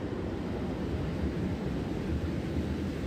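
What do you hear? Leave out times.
Passenger train hauled by an EU07 electric locomotive running into the station.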